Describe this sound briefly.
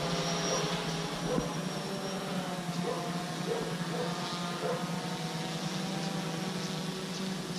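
DJI Phantom 4 quadcopter's motors and propellers buzzing steadily in flight, a multi-toned hum that holds nearly the same pitch throughout.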